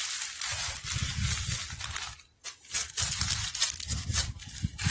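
Black plastic bag crinkling and rustling as hands wrap and tie it around a tree branch, with a short break a little past halfway.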